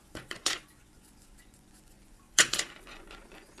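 A few short, sharp knocks on the tabletop: two light ones under a second in and a louder one about two and a half seconds in.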